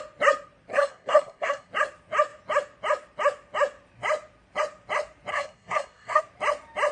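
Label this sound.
dog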